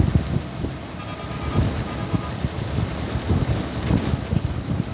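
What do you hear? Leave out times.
Engine and road noise of a vehicle being ridden along a road, heard from on board, with a dense fluttering rumble of wind on the microphone.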